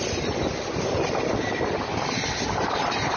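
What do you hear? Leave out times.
Double-stack intermodal train's well cars rolling past at track speed.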